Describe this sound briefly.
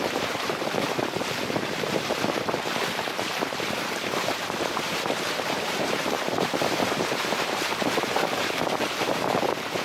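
Wind buffeting the microphone and water rushing along the hull of a Lancer 25 sailboat under sail: a steady rushing noise that swells and eases with the gusts.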